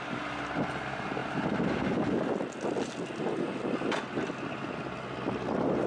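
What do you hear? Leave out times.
A rail-mounted tie handler's engine runs steadily while its hydraulic grapple machine clanks and knocks over the rails.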